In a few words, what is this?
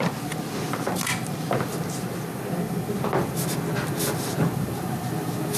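pen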